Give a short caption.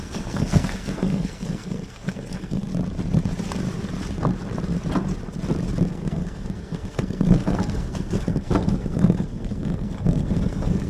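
Riding an electric fat-tyre mountain bike along a dirt trail: wind buffets the microphone over steady tyre and drivetrain noise, with scattered knocks and rattles from bumps.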